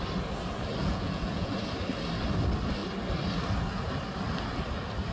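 Tugboat's engine running and its propeller churning through broken ice: a steady, low rumble.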